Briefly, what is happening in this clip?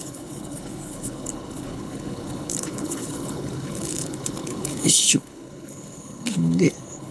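Small clicks and light rattles of plastic model-kit parts being handled and pressed together.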